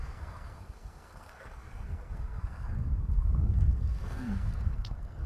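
Wind buffeting the microphone outdoors: a low rumbling rush that gets louder in the second half.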